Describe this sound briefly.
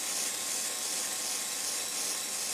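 Airbrush spraying paint: a steady hiss of air and spray, with a spray booth's exhaust fan humming underneath.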